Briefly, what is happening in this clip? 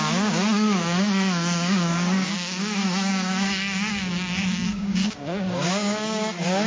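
Motocross motorcycle engines revving hard on a dirt track, the pitch climbing and dropping again and again as riders open the throttle and shift. Several bikes are heard at once.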